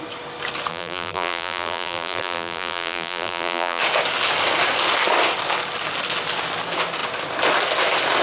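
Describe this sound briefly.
Rat terrier licking and chewing sticky cotton candy.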